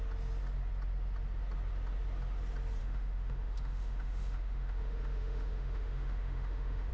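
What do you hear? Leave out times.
Semi-truck diesel engine running steadily, heard from inside the cab as a constant low drone.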